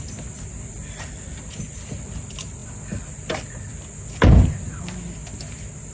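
A single heavy thump of a car panel slamming shut, about four seconds in, after a stretch of faint clicks and ticks.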